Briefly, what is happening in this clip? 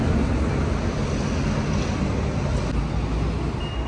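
Outdoor street traffic: a vehicle's engine rumble over a steady hiss, fading gradually as it moves away.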